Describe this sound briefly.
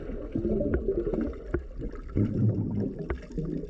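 Seawater sloshing and gurgling, over a steady low rumble.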